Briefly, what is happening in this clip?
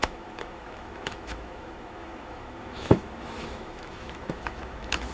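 Light scattered clicks and taps from handling a Dell XPS 13 9350 laptop display assembly and its cables by hand.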